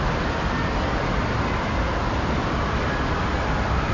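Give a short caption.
Indoor water park din: a steady rush of running and splashing water, echoing through the large hall.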